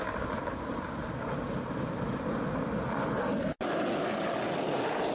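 Steady rolling noise of wheels on pavement, with wind on the microphone, as the camera moves along. It cuts out for a moment just before four seconds in and then carries on.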